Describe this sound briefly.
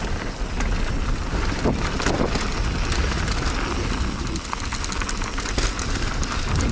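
Mountain bike riding fast down a dirt bike-park trail: tyres rolling over the ground and the bike rattling and knocking over bumps, with steady wind rumble on the microphone.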